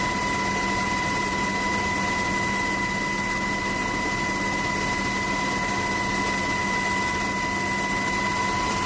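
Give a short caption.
Interior noise of an MH-60 Seahawk helicopter in flight, heard from the cabin by the open door: steady rotor and engine noise with a constant high-pitched whine.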